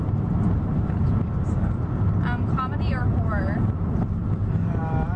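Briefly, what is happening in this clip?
Steady road and engine rumble inside the cabin of a moving car, with voices talking over it at intervals.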